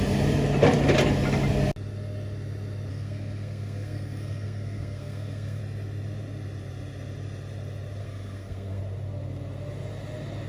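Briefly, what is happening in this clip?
Komatsu PC350LC hydraulic excavator's six-cylinder diesel engine running steadily under load as it digs, a loud low drone, with a brief sharp squeal a little before the two-thirds mark.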